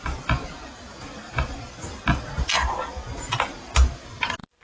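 Computer keyboard keystrokes clicking at irregular intervals, single taps and short runs, the loudest about four seconds in. The sound drops out completely for a moment just before the end.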